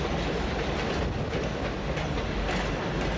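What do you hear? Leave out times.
V/Line passenger train rolling past, with a steady low rumble and the wheels clicking now and then over rail joints and points.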